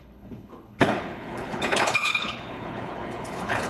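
Refrigerator door ice dispenser running and dropping ice into a cup, a dense clatter that starts suddenly about a second in and stops about three seconds later.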